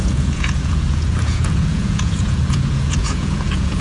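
Chewing a mouthful of turkey and provolone sub: scattered soft, wet mouth clicks and smacks over a steady low hum.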